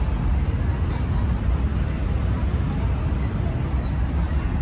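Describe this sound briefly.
Outdoor city park ambience.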